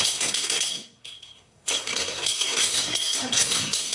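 M1 Garand's steel operating rod and receiver parts clicking and rattling as the rod is worked into place during reassembly. There is a dense run of metal clicks, a short pause a little after one second, then more clicking.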